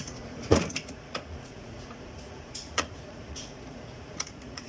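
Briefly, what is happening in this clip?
Irregular small metallic clicks and taps, with a few louder knocks, from a hose clip being worked and tightened on a washing machine's drain hose coupling.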